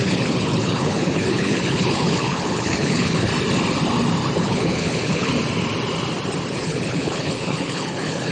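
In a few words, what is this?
freight train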